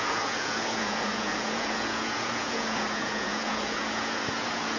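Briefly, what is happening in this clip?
Shark upright vacuum cleaner running steadily on carpet, a continuous motor hum and suction whoosh.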